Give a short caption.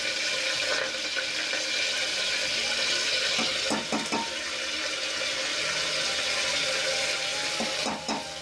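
Washed rice sizzling in hot ghee in an aluminium pressure cooker.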